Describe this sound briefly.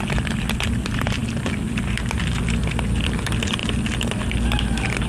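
Many cats crunching dry kibble from a metal tray: a dense run of crisp cracks and clicks, over a steady low hum.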